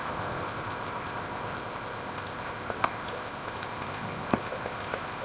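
Underwater ambience picked up through a camera housing: a steady hiss with a faint steady tone and scattered sharp clicks, the loudest about three seconds in.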